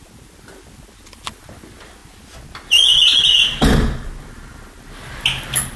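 Handling noises: a single click, then a short scraping squeak and one heavy thump about three and a half seconds in, like a lid or door being moved and shut.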